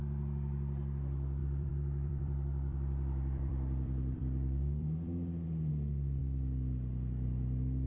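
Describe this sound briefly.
Nissan 350Z's 3.5-litre V6 idling steadily.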